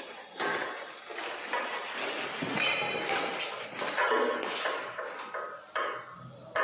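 Irregular metallic clinks and rattles, some ringing briefly, as ceiling-fan blades, screws and a screwdriver knock against the metal motor housing while the blades are fitted.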